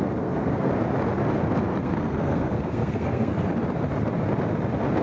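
Wind buffeting the microphone: a loud, steady rush without breaks.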